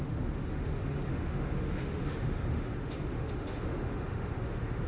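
A steady low mechanical rumble, with a few faint clicks a little past halfway.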